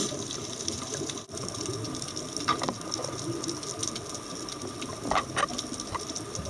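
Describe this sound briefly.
Scuba diver breathing through a regulator underwater.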